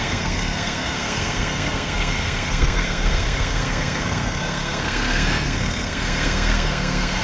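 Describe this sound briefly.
Honda 450 ATV's single-cylinder four-stroke engine running under way, heard close up from the rider's seat.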